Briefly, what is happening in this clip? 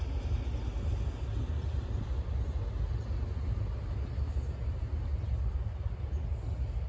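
A pair of Class 68 diesel-electric locomotives approaching slowly at the head of a flask train, their engines running, heavily overlaid by wind buffeting the microphone.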